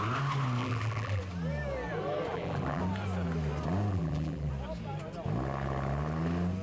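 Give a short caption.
A rally car's engine revving hard on a closed stage, the revs climbing and dropping again and again as it changes gear and lifts off for corners.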